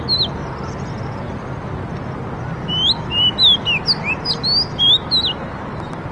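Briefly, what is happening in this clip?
A songbird singing in four bursts of quick whistled phrases, over a steady low background rumble.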